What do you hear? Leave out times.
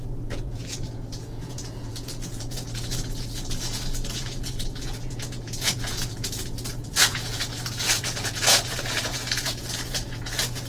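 Trading cards being handled and slid against one another, with a foil card-pack wrapper crinkling and tearing open.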